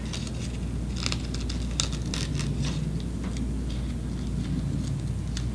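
Small scissors snipping at a crepe paper petal, with faint crinkling of the thin paper in the hands: a scattering of soft, short clicks and rustles.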